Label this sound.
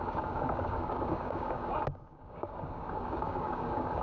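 rain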